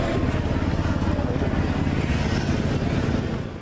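A motor vehicle engine running steadily close by, a low pulsing rumble under outdoor street noise, cutting off abruptly just before the end.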